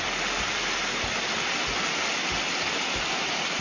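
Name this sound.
river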